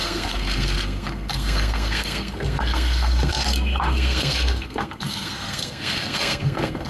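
Bare hand tossing and squeezing okra strips coated in gram flour and spices in a stainless steel bowl: irregular scraping and rustling against the steel, with light clinks on the metal.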